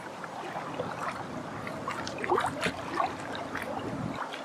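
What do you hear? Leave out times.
Seawater lapping and trickling against rocks at the water's edge.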